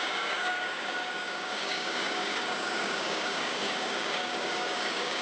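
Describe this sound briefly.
Beer bottling line running: a dense, steady mechanical noise from the bottle conveyor and rotary filler and capper.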